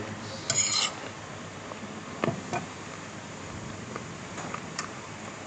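A spoon scraping and clinking against a plate while eating: a short rasping scrape about half a second in, a sharper clink about two seconds in, then a few light taps.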